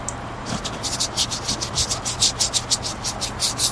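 Paintbrush bristles scratching quickly back and forth on a pumpkin's painted skin, faint, in short strokes about six a second that start about a second in.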